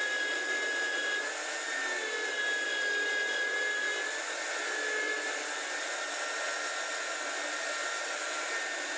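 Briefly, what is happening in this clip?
Homemade drill press running at speed with a steady high whine as the bit bores into laminated plywood. Its pitch dips briefly each time the bit is fed into the wood.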